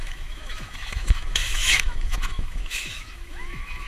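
Seawater splashing and sloshing against a camera held at the water surface by a swimmer, with a couple of louder splashes about one and a half and three seconds in. A faint call that rises and falls in pitch near the end.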